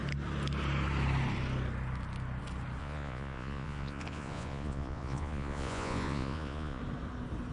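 Road traffic: a motor vehicle's engine runs steadily nearby, louder for the first second or so, while cars pass by about a second in and again around six seconds in.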